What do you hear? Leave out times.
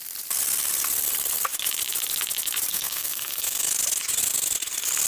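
Wooden bowl being sanded by hand with sandpaper.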